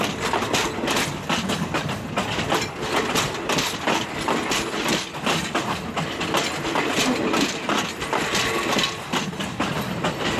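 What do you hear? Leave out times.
Diesel train hauled by the MTU-engined locomotive ALS 4153 coming in and passing right over the microphone.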